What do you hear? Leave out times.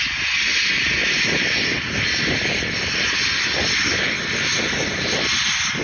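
Light business jet's rear-mounted turbofan engines running as it rolls along the runway.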